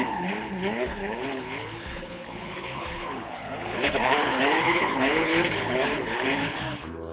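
Hyundai Genesis Coupe drift car sliding in tight circles, its engine revving up and down over and over as the throttle is worked, with the tyres squealing and skidding on asphalt.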